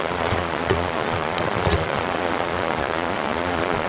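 Steady background hiss with a few faint soft ticks and rustles as hands handle a tanned whitetail deer hide.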